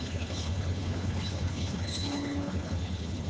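Diesel locomotive hauling a passenger train, its engine running with a steady low rumble as it rolls slowly over yard points. A brief tone sounds about halfway through.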